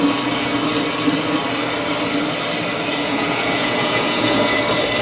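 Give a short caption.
Horizontal metal-cutting bandsaw running steadily, its blade cutting through a thick steel pipe.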